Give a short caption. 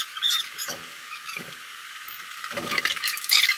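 Squeaks and scrapes of hardware as casters and legs are fitted to the base of a sleeper sofa, broken by a few short knocks.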